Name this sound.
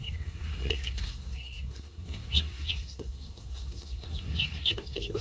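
duckling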